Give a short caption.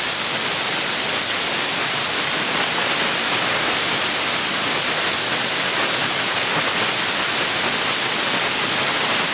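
Loud, steady hissing rush of noise that does not change, with no engine note or voice standing out of it.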